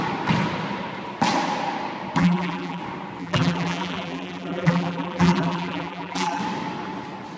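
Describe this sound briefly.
A handball being struck with a gloved hand and smacking off the walls and floor of an enclosed handball court.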